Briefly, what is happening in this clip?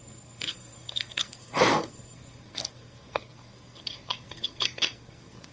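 Small carving knife cutting into a wooden figure being whittled: scattered faint crunchy cuts and scrapes.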